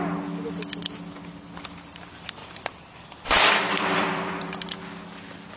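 Two shots from a long-barrelled single-action revolver, one right at the start and one about four seconds later, each followed by a ringing tone that dies away over a second or two.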